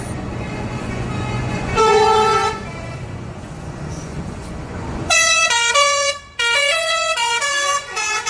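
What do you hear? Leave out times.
Coach buses in a convoy sounding their horns. Under a low engine rumble there are two short horn blasts.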